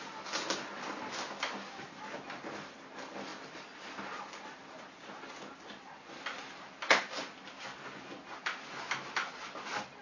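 Fabric rustling and small plastic clicks as a winter cover is worked onto an infant car seat carrier and its side fasteners pressed shut. There is a sharper click about three-quarters of the way through.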